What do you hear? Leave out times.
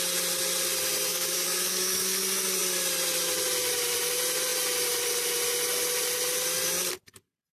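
Cordless drill drilling into a rivet post of a die-cast metal toy truck: a few quick trigger blips.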